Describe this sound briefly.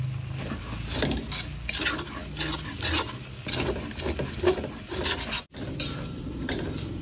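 A metal spatula scraping and clattering against a wok as curry spice paste with shallots, lemongrass and lime leaves is stir-fried in oil, which sizzles.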